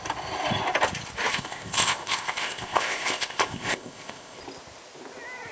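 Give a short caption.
Irregular metal clanks and clicks of a folding ladder being pulled down and set up, with footsteps on loose river pebbles.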